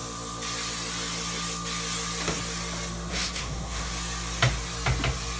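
Insecticide fogger running steadily: a motor hum under the hiss of the mist being blown out. Two or three short knocks come about four and a half seconds in.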